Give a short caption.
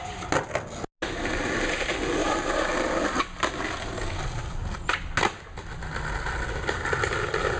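Skateboard wheels rolling on concrete and asphalt, with sharp clacks of the board popping and landing scattered throughout. The sound cuts out abruptly for a moment a few times.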